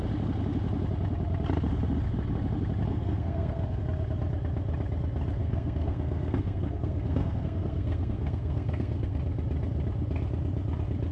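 Harley-Davidson Dyna Fat Bob's V-twin engine running steadily as the bike is ridden.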